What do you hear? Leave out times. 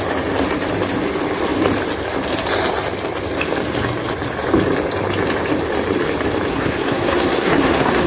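Thick curry gravy with chicken koftas bubbling faintly in a pan while a spatula stirs through it.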